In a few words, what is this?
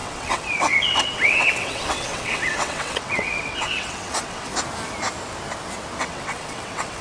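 hedgehog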